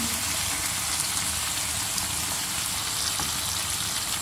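A pan of sliced potatoes and tomatoes frying on a low flame with a steady, even sizzle as raw eggs are poured in.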